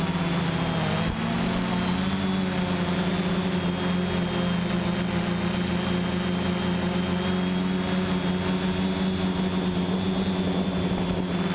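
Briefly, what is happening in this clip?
Quadcopter's electric motors and propellers droning steadily with a high whine, heard from a camera mounted on the craft.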